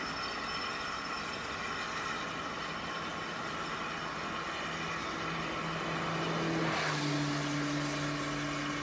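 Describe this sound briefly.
Road traffic passing close by, with a steam-hauled train crossing a railway bridge overhead.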